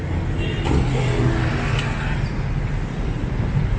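City street traffic: a car driving past close by, its engine loudest about a second in, over the general noise of the road.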